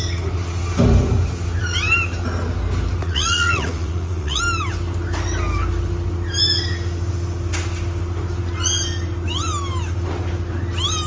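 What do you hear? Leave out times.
Kitten mewing over and over.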